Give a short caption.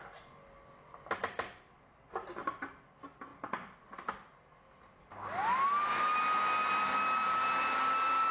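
Electric food processor grinding boiled chana dal.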